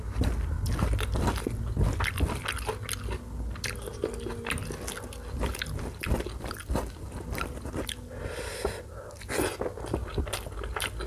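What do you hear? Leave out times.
Close-miked chewing and biting of mutton curry and rice eaten by hand, a steady run of wet mouth clicks and crunches, with fingers squishing rice into curry on a steel plate.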